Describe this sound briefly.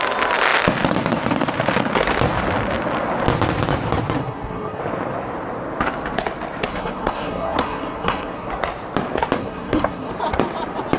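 Fireworks star mine, a rapid-fire barrage of launches and shell bursts with many sharp bangs in quick succession.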